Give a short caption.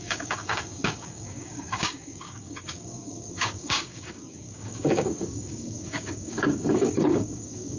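Scattered clicks and knocks of tools and wood being handled on a workbench.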